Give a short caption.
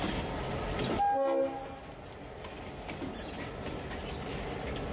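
Freight locomotive air horn sounding four separate blasts over the rumble of the approaching Kankakee, Beaverville & Southern diesel locomotives.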